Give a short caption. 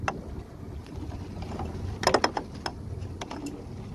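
Small open fibreglass boat underway: a steady low motor rumble, with irregular sharp knocks and slaps as the hull meets the choppy water.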